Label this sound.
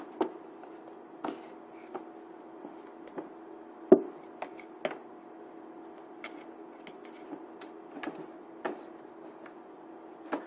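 cat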